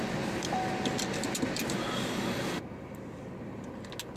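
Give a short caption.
Car interior sounds.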